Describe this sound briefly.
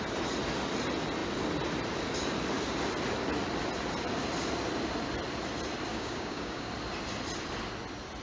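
New York City Subway train running out of an underground station.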